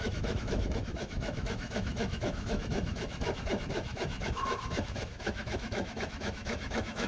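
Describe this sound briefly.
Hand saw cutting through a wooden board in fast, steady back-and-forth strokes.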